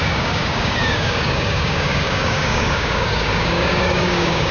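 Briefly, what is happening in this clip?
Heavy diesel farm machinery at work in a corn harvest, running steadily. A deep engine hum sits under a dense, even mechanical noise.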